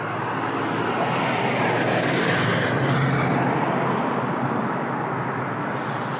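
Road traffic passing close by: a van and a small SUV drive past, their tyre and engine noise swelling to a peak about halfway through and then fading.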